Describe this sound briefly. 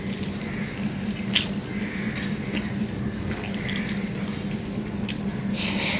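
Close-up eating by hand: wet chewing and smacking of rice mixed with mashed taro leaves.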